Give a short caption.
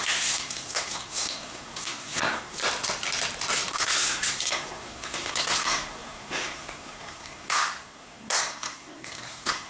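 Plastic Blu-ray disc case being handled: irregular clicks, taps and rustles.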